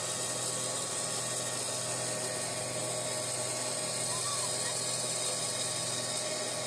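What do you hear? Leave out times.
Steady hum and whir of a FelFil desktop filament extruder and its automatic spool winder running, with a low drone and a few faint steady tones above it.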